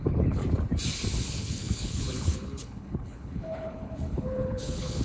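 A New York City subway train stands at the station with a low steady rumble. Bursts of loud air hiss from its pneumatics come about half a second in and again near the end. A faint two-note falling tone sounds about three and a half seconds in.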